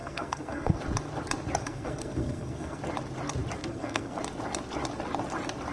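Silicone spatula stirring thick white sauce in a stainless steel pot: irregular light clicks and scrapes, several a second, as the sauce thickens.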